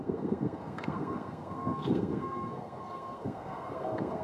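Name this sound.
ambient rumble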